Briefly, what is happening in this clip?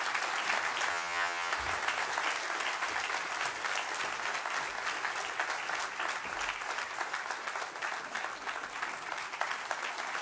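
Audience applauding.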